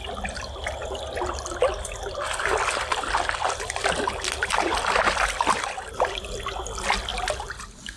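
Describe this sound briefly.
Shallow stream water trickling and splashing around a wading angler's legs, with irregular louder splashes.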